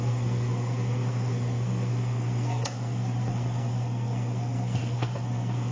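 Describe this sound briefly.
Steady low hum with a few scattered clinks of a slotted metal spoon against a metal pot as coloured rice is stirred.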